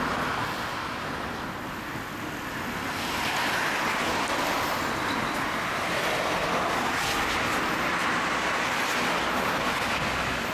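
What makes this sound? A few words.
motorcycle engine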